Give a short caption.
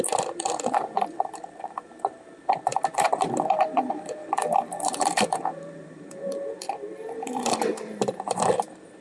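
Plastic housing parts of a handheld inspection camera being handled and pressed together: faint, irregular light clicks and knocks.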